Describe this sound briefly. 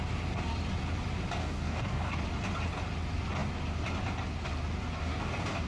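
JCB crawler excavator's diesel engine running steadily with a low hum.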